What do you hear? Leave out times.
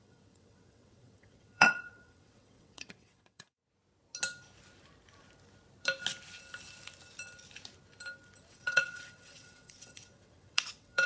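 Two wooden spoons tossing salad in a large glass bowl: repeated knocks against the glass, each ringing briefly with the same tone, over a light rustle of the salad.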